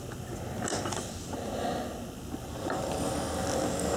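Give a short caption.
HO-scale brass 2-10-2 model steam locomotive running on track: a motor-and-gear whir with a rapid, even clicking.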